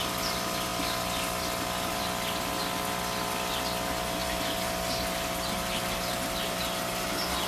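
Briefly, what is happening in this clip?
Water pump running with a steady hum over a constant rush of gushing, splashing water.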